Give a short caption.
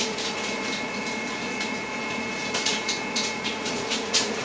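Dogs' claws clicking irregularly on a vinyl floor as an adult dog and puppies run about, over a steady background hum.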